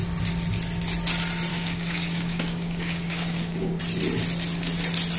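Aluminium foil wrapping being pulled open by hand: soft, irregular crinkling and rustling, with a steady low hum underneath.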